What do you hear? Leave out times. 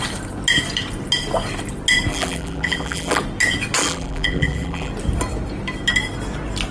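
Chopsticks clinking against the bowl of noodles, many sharp, irregular clinks with a short ring, between the sounds of noodles being slurped and chewed.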